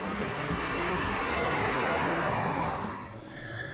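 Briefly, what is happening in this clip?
Crane Carrier LET2 garbage truck with a Heil Rapid Rail side-loader.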